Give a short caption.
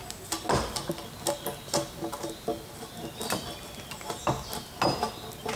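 Wood campfire crackling, with sharp irregular pops and snaps from the burning logs.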